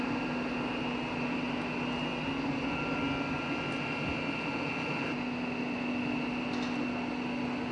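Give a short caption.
Boiler-room machinery of a coal-fired boiler running: a loud, steady mechanical hum with a fixed low tone and a high whine.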